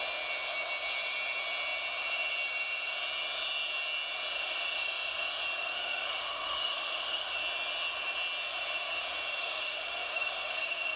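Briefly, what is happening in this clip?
Antonov An-225's six D-18T turbofan engines running at taxi power as the aircraft rolls along the ground: a loud, steady whine made of several high tones over an even band of engine noise.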